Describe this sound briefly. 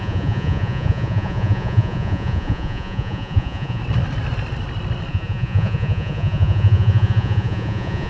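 Yamaha VMAX's V4 engine running under a rider cross-country over a rough field track.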